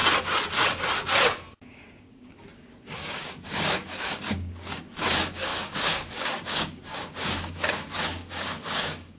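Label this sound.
hand saw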